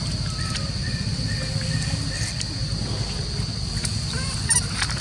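Outdoor background of a steady, high insect drone over a low rumble, with a few brief faint calls and a short sharp sound near the end.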